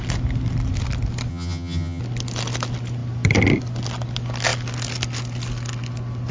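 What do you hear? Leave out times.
Thin clear plastic toy bag crinkling and tearing as it is pulled open by hand.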